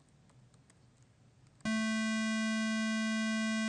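A Web Audio API oscillator playing a 220 Hz square wave through the room's speakers. It starts abruptly about halfway in as one steady tone with many overtones. A few faint key clicks come before it.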